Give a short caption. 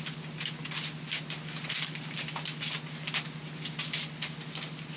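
Puppies' paws and claws pattering, scratching and clicking on paper pads and the pen floor in irregular, scattered bursts, over a steady low hum.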